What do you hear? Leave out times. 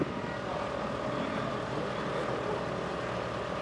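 Citroën Saxo rally car engine idling steadily, its idle speed wavering slightly.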